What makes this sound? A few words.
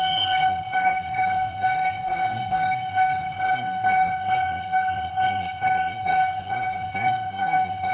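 train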